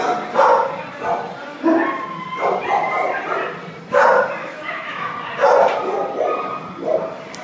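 Dogs barking in shelter kennels: loud single barks every second or so.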